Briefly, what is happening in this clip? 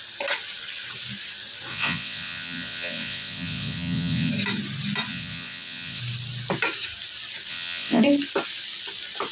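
Raw banana slices sizzling in shallow oil in a nonstick pan, with a dozen or so clicks and taps of a steel fork against the pan as the slices are turned.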